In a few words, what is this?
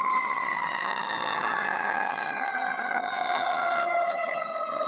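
fire truck siren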